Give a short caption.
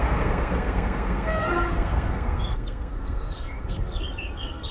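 A diesel works train of yellow track-maintenance machines passing close by: a heavy low engine rumble with wheels running on the rails, fading as it moves away.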